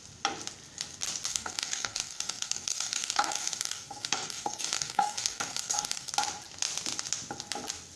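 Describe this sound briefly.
Fresh curry leaves hitting hot oil in a non-stick pan already frying mustard seeds, garlic and dried red chillies: the tempering sizzles and spits with sharp crackles.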